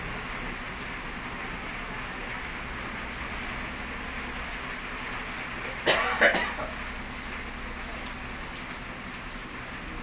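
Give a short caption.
Steady rain falling on a dirt road and the surfaces around it, an even hiss throughout.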